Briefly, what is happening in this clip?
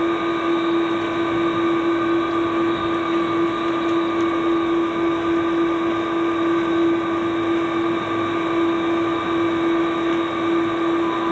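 Jet engines of a KC-135 tanker running steadily, heard from inside the cabin.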